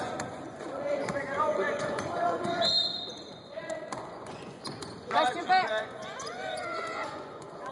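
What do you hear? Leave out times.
Basketball bouncing on a wooden gym floor during play, amid players' and bench voices in a large echoing hall.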